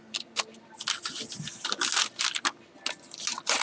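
Paper crafting pieces and their packaging crinkling and rustling as they are handled and slipped back into a bag, a run of short crackles starting about a second in.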